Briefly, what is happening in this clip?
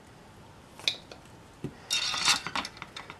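Sharp snapping clicks of a spring-loaded desoldering pump (solder sucker) firing as it draws molten solder out of the old encoder's pin holes on a circuit board.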